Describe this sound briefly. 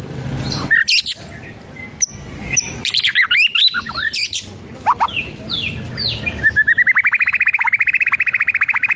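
White-rumped shama singing: a few sharp clicking rattles.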